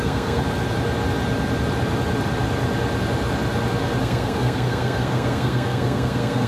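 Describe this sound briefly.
Regional bus driving along, heard from inside the passenger cabin: a steady engine hum with road noise.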